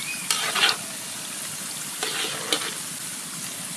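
Taro sticks deep-frying in hot oil, a steady sizzle. Twice, about half a second in and again around two seconds in, metal tongs rattle and scrape against a wire-mesh skimmer as the pieces are lifted out.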